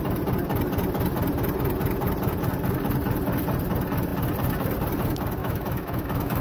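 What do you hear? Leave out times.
John Deere tractor engine running steadily under way, heard from the driver's seat with its exhaust stack just ahead.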